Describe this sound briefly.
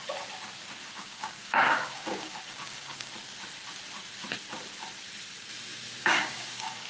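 A knife mincing a garlic clove on a wooden cutting board.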